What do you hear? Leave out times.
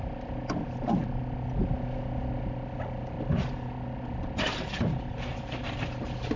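Steady low mechanical hum with a few overtones, with scattered light knocks and clicks.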